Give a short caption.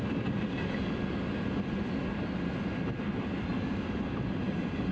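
Covered hopper cars of a grain train rolling past, a steady loud rumble of steel wheels on rail.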